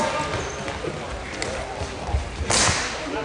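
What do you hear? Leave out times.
Floorball play in a sports hall: players call out to each other without clear words, with sharp knocks of plastic sticks and the ball on the hard floor.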